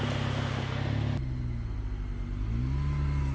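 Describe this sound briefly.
Jeep Wrangler JK engine running at low, steady revs while crawling down a rough dirt trail.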